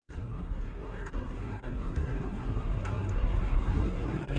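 Steady low rumble of engine and road noise from a car driving on an expressway, recorded by a dashcam inside the cabin. It starts after about half a second of silence, with a few faint ticks.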